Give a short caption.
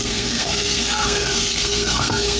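Shrimp and cucumber slices sizzling steadily in oil in a frying pan, with a metal spoon stirring and clicking faintly against the pan a couple of times.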